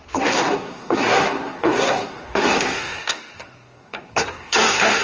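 Blade scraper pushing chemically softened paint off the steel body panels of a Toyota AE86, in about half a dozen scratchy strokes.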